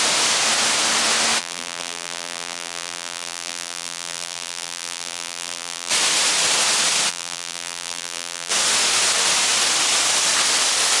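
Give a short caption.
A steady, even hiss with no breaks or distinct events, strongest in the high range.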